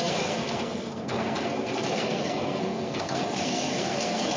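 Marunaka GT-Slider super surfacer running a cutting pass, its belt feeding a board under the blade as shavings come off: a steady mechanical whir with a faint hum.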